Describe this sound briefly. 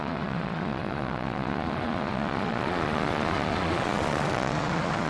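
Heavy lorries' diesel engines running as they drive round a roundabout and pass close by, with tyre and road noise.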